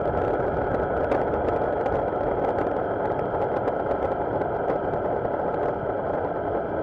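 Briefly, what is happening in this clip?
Motorcycle engine running steadily, its level almost unchanged throughout.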